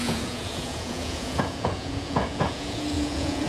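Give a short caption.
Sanyo Electric Railway 5000 series electric train pulling out and accelerating past, its traction motors whining with a slowly rising pitch. Its wheels click over rail joints in close pairs, coming quicker as it speeds up.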